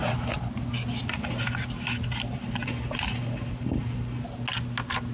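Scattered light clicks and taps of a small screwdriver against the metal lock cylinder and the plastic door-handle housing as the cylinder's retaining tab is pushed down, over a low steady hum.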